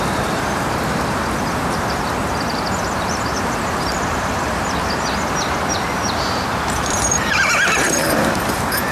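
Steady forest ambience, an even hiss, with faint high chirps in the middle. About seven seconds in, a louder animal call wavers and falls in pitch, like a whinny, for about a second.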